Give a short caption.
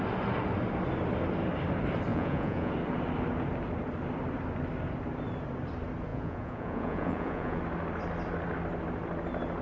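Helicopter rotor and engine noise overhead.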